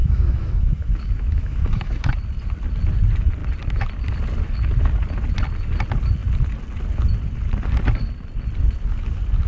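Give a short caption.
Mountain bike riding down a dirt singletrack, heard from a rider-mounted camera: a steady low rumble of wind on the microphone and tyres on dirt, with scattered sharp clacks and rattles from the bike over bumps and roots.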